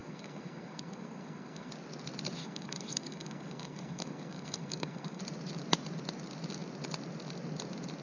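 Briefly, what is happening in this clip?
Campfire of dry tinder and split sticks catching and crackling.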